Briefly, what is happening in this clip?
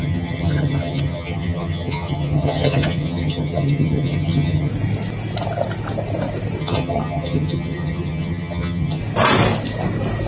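Thick demi-glace sauce simmering and bubbling as it reduces in a stainless steel pot, stirred with a silicone spatula. Scattered clicks and knocks of utensils against the pot sound over a steady low hum.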